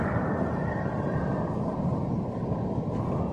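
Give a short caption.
Freight train cars rolling past at close range: a steady rumble of steel wheels on rail.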